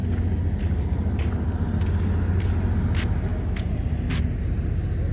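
Steady low drone of large generators running, with a few faint clicks.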